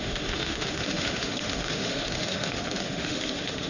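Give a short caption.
Venison shanks searing in hot butter and olive oil in a pan, sizzling steadily.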